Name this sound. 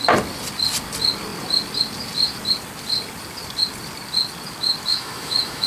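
insect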